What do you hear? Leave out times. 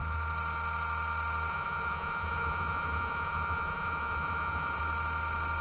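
Blade 230S V2 electric RC helicopter running, heard from its onboard camera: a steady high whine from the brushless motor and gears over the buzz of the rotors.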